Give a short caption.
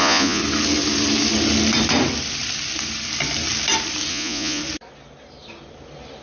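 Rice sizzling as it sautés in butter in a pan, stirred with a spoon that clicks and scrapes against the pan again and again.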